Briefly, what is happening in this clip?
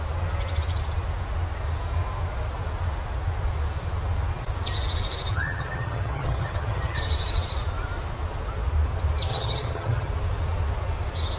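Small birds singing.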